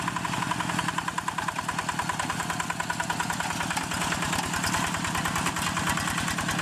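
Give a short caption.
Single-cylinder Yanmar diesel engine on a G1000 two-wheel hand tractor, running steadily under load as it pulls a moldboard plough through soft, wet paddy soil.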